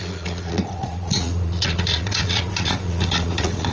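A small metal hex key being turned by hand in screws, giving a string of light, irregular metallic clicks and scrapes as it seats in the screw heads and drives them in.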